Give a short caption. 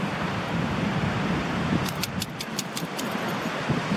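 Wind buffeting the microphone over a steady hiss of small waves on a sandy shore.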